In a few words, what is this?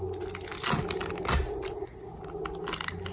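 foil wrapper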